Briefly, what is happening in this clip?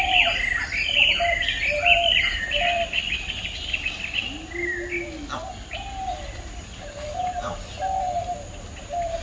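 Wild birds calling in the tree canopy.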